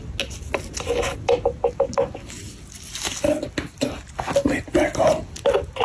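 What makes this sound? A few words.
plastic gloves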